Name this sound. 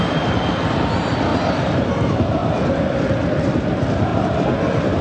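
crowd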